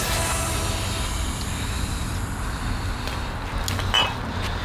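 Low, steady outdoor rumble of distant traffic, with a single short metallic clink about four seconds in.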